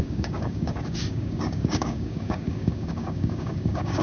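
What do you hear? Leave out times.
A felt-tip pen writing on paper: faint, irregular short scratches and squeaks of the tip as letters are drawn stroke by stroke.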